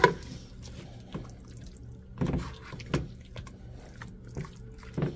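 A metal spoon stirring chunks of pork through thick barbecue sauce in a square pan: wet, sticky squelches and light knocks of the spoon against the pan, coming irregularly about once a second.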